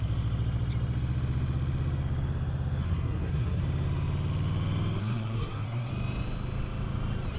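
Yamaha VMAX 1700's V4 engine running steadily at low road speed, pulling gently as the bike picks up speed, its low note rising slightly about halfway through.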